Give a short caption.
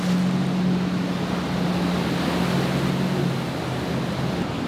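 Powerboat engines running hard as boats pass, over steady wave and wind noise.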